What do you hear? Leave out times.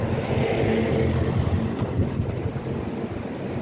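A motor vehicle's engine running close by.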